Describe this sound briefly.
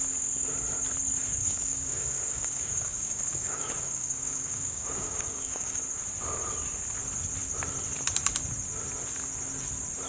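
Steady high-pitched chorus of crickets and other insects, over a low rumble.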